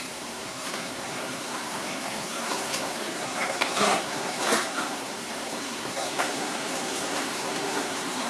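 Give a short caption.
Bitter melon and tofu sizzling in a hot wok, stirred with a metal ladle that clinks and scrapes against the wok now and then.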